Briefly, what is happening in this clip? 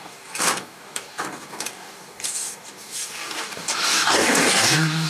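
Light clicks and taps of hands and small tools on a steel workbench.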